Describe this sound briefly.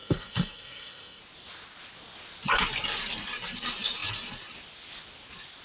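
Chuck roast searing in hot oil in an enameled Dutch oven: a sizzling hiss that swells in spurts.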